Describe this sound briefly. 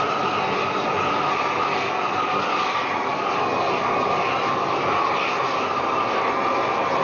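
Propane roofing torch burning steadily, loud and even, as it heats the underside of a bitumen torch-down membrane to melt it onto the layer below.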